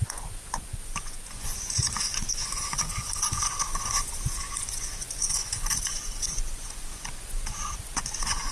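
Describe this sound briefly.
Underwater sound picked up by a submerged camera: irregular clicks and crackles over a steady low rumble.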